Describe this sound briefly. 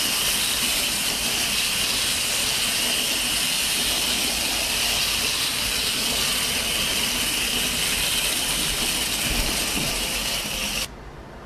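Two Capsule Plarail toy Thomas trains with wind-up motors running around a plastic track: a steady whirring buzz of their gears and wheels.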